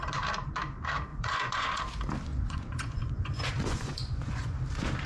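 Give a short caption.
Metal parts of a 30 series torque converter clinking and knocking as the driver clutch is handled, slid onto the engine shaft and its bolt fitted by hand: irregular light clicks and knocks.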